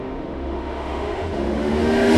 Scarborough, UK - motorcycle road racing 2012 ...
600-650cc twins qualifying ... Ian Watson Spring Cup ... Olivers Mount ... Scarborough ...
open lavalier mics either side of a furry table tennis bat used as a baffle ...grey breezy day ...